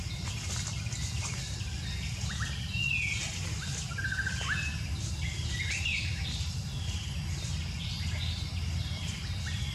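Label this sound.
bird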